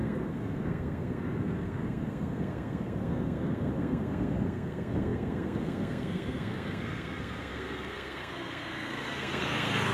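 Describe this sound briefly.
Steady rumble of wind and rolling noise from a moving bicycle.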